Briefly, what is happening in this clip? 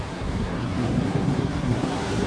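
Surf breaking and washing over shoreline rocks, with wind buffeting the microphone as a steady low rumble.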